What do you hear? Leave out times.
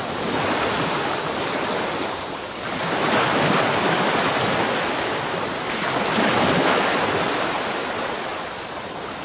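Small waves breaking and washing onto a sandy shore.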